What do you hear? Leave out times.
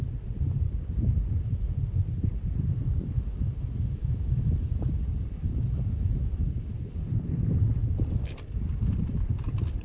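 Wind buffeting the microphone in a low, gusting rumble.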